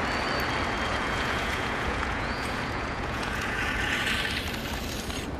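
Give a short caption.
Stadium crowd applauding.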